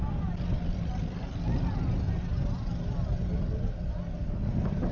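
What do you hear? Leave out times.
An engine running steadily with a low, even hum, with men's voices talking over it now and then.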